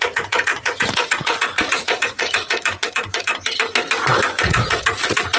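Hand priming pump on a tractor's diesel fuel system being worked rapidly, a steady train of sharp mechanical clicks about eight a second. It is bleeding air out of the fuel filters through a loosened bleed screw; with air left in the lines the diesel will not start.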